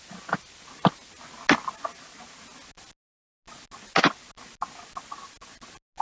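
A handful of short, sharp single clicks, about four of them spread over the first four seconds with silence between, as from a computer mouse at the microphone. Near the end, a brief louder burst of a voice.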